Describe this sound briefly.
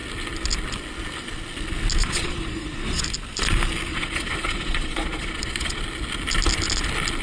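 Mountain bike rolling downhill at speed: steady tyre and riding noise with scattered clicks and rattles from the bike.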